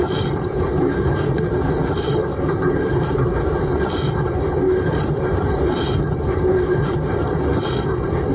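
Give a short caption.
Bosch dishwasher in its rinse stage, heard from inside the tub: the pump running steadily while water sprays over the racks and dishes.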